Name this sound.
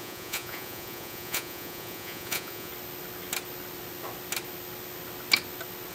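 fire alarm strobe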